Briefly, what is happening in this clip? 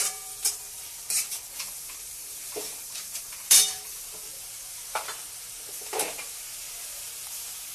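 Steel spatula stirring and scraping a frying onion-tomato spice masala around a metal kadai, over a steady sizzle, with irregular sharper scrapes against the pan.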